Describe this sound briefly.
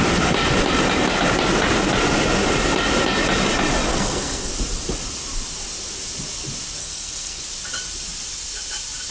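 Steam train of vintage coaches passing close by.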